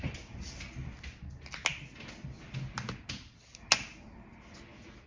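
A few sharp clicks and taps as an alcohol ink marker is handled and put down on the table, the loudest about three and a half seconds in.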